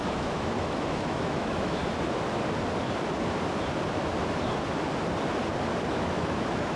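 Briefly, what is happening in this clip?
Steady rush of a fast-flowing, rippling trout stream: an even wash of running water.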